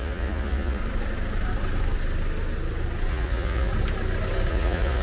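Delivery van's engine running at low speed as it passes close by, a steady low rumble that grows louder near the end.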